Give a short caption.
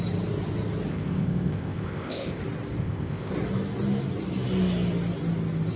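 CNC sheet-metal cutting machine at work cutting steel plate: a steady low hum with motor tones that rise and fall now and then as the cutting head moves.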